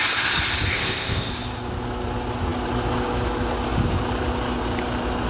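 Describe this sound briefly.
Detroit DD16 inline-six diesel of a 2016 Western Star 4900SF idling steadily.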